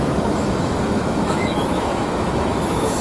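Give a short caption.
A freight train rolling past, the noise of its cars and wheels fading steadily as it moves off.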